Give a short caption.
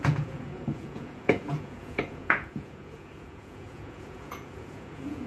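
Scattered knocks and clinks of kitchen utensils as chapati dough is handled on a steel plate and rolled out on a board.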